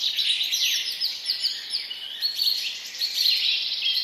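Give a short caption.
Many small birds chirping at once, a dense run of short, high, overlapping chirps that keeps going, swelling and easing off.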